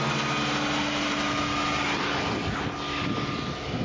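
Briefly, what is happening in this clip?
A Bell 47 helicopter's two-bladed rotor chopping fast and evenly over the drone of its piston engine as it lifts off and climbs overhead.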